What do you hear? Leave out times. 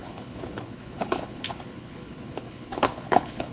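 Hands handling and turning a small cardboard box: faint, scattered taps and rubs of fingers on the card.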